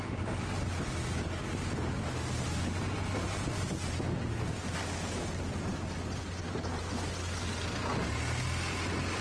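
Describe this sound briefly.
Long-tail boat's engine running steadily at speed, a loud low drone, with the rush of wind and water over it.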